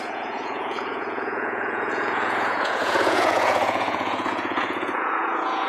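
Small motorcycle engine passing close by, loudest about three to four seconds in, over a steady rushing background.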